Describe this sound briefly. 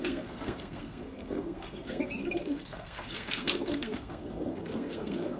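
Domestic pigeons cooing over and over, several birds at once. Short splashes and flutters come from birds bathing in a shallow pan of water.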